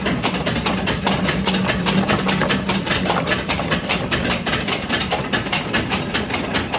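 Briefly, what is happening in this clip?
Machinery of a mustard-seed oil mill running: a steady, loud mechanical din with a rapid, continuous clatter.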